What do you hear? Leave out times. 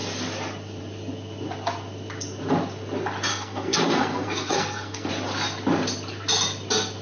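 Kitchen clatter of pots, pans and cutlery being handled: irregular clinks and knocks.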